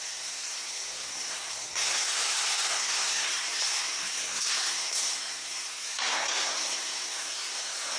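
Sea water splashing and sloshing around a kayak inside a sea cave: a sudden rush of water about one and a half seconds in, then several sharp slaps that die away quickly.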